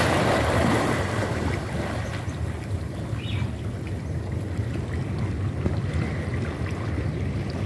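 Small waves washing against shoreline rocks, a steady wash that is a little louder in the first second.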